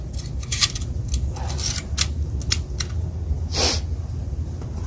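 Metal clicks and rattles of an Arrow staple gun being loaded with a strip of staples, with one longer, louder rasp about three and a half seconds in.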